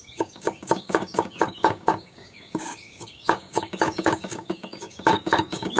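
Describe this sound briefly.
A kitchen knife chopping vegetable pieces on a wooden cutting board.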